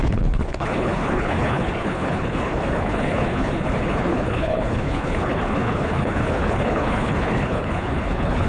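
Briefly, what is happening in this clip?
Typhoon-force wind and driving rain blowing steadily and loudly, buffeting the microphone.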